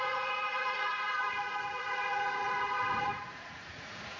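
A vehicle horn held in one long steady blast at a single unchanging pitch, cutting off about three seconds in. Lower street noise follows.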